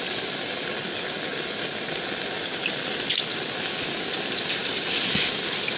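A freshly caught small fish flopping on snowy ice, a few soft slaps and taps over a steady low hiss; the loudest slap comes about halfway through.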